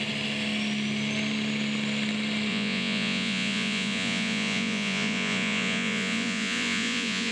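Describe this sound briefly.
Dodge Ram super stock diesel pulling truck's engine running hooked to the sled.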